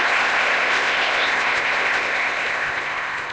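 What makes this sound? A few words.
crowd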